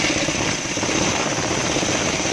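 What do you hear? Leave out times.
Homemade table circular saw ripping coconut-palm wood into boards: the machine runs steadily while the spinning blade cuts lengthwise through the log.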